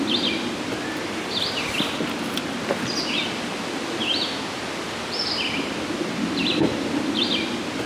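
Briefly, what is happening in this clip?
Outdoor woodland ambience.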